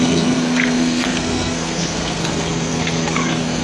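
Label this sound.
bulbul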